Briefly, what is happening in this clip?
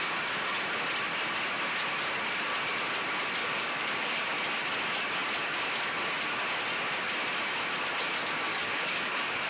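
Many power looms running at once in a weaving shed: a loud, steady, dense mechanical clatter of rapid beats that never lets up.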